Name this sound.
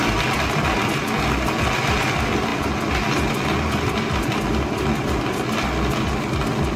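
blender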